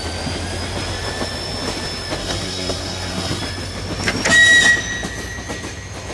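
Interior of a moving ES2G Lastochka electric train: a steady low rumble under the electric motors' whine, which slowly rises in pitch as the train gathers speed. About four seconds in comes a short, loud high-pitched squeal.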